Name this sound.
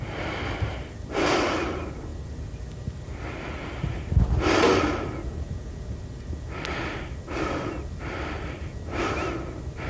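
breathing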